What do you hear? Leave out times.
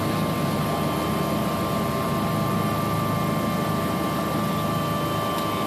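Helicopter in flight heard from inside the cabin: the engine and rotors run steadily, with a constant high whine over a low rumble.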